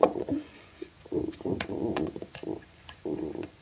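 Plastic toy figures being handled and moved about, with scattered light clicks and taps, under a soft, low murmur of voice.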